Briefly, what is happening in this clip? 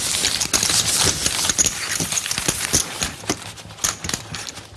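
Poker chips clicking against one another at the table: a rapid, irregular series of sharp clicks over a faint low hum.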